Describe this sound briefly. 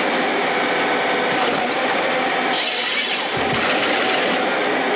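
Forestry harvester running steadily while its felling head works trees.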